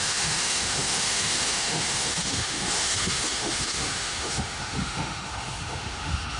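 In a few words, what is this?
steam locomotive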